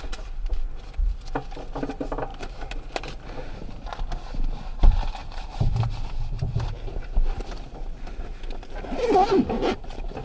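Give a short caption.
Rustling, small clicks and light knocks from a person rummaging through a car's interior.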